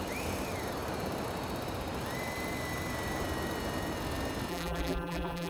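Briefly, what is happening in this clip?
Cordless drill driving the handle of a Penn Senator 14/0 big-game reel, winding in line: a steady motor whine whose pitch drifts up and down as the load changes.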